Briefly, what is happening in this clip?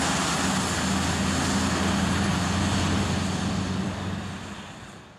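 Scania truck passing with a container trailer, its diesel engine running with a steady low hum over tyre and road noise.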